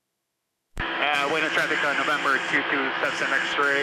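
Dead silence for about a second, then audio cuts in suddenly with a voice over the aircraft radio. It sounds thin and narrow, with a hiss above it.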